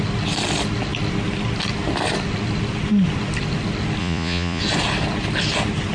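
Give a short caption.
Eating sounds.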